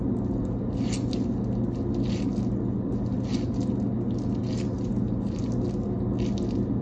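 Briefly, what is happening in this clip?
Sticky, syrup-soaked motichur pearls being scooped and squeezed by hand into laddus, with irregular small squishing and crackling sounds over a steady low hum.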